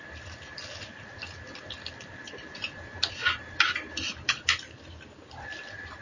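Eating by hand from a plate and a plastic food bag: a handful of short clicks, clinks and crinkles, bunched about three to five seconds in, over a faint steady high whine.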